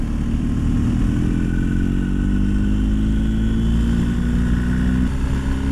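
BMW R1250 GS boxer twin with an Akrapovic exhaust, heard from the rider's seat while pulling along under power. The engine note climbs slowly, drops once about five seconds in, then climbs again.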